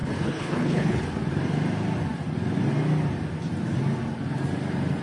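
Motorcycle engine running at low revs as the bike is ridden slowly, its pitch rising and falling a little with the throttle.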